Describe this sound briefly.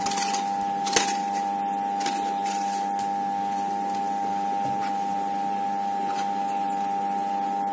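Soft rustles and scattered light clicks of floral tape and crepe-paper leaves being handled and twisted around a wire stem, over a steady hum.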